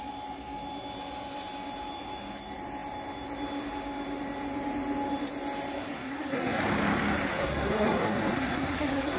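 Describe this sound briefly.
EMC Finebrush brushing machine running with a steady motor hum.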